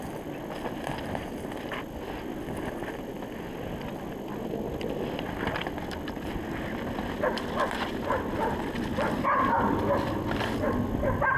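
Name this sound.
dog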